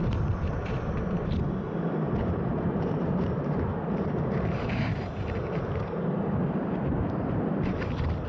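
Steady rush of river rapids, with a few brief louder bursts about halfway through and near the end.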